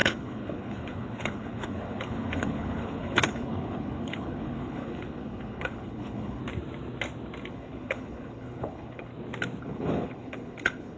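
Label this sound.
crutches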